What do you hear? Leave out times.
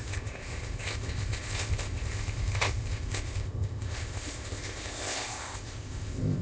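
Clear plastic poly bag crinkling and rustling as a T-shirt is worked out of it by hand, with a couple of sharper crackles.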